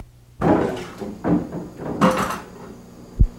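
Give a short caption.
Dishes and cutlery knocking and clinking at a kitchen sink as they are washed up by hand.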